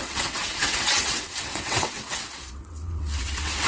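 Bubble wrap crinkling and rustling as it is pulled off a packaged bamboo laptop stand, in irregular crackles with the sharpest about a second in. A low rumble of handling near the end.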